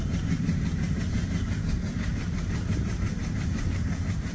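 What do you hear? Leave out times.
Train running steadily.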